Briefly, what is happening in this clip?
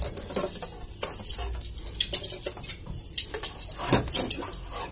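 Edible-nest swiftlets twittering: a dense run of rapid, high-pitched chirps and clicks.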